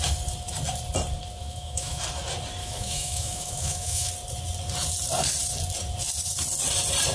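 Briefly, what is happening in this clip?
A plastic slotted spatula.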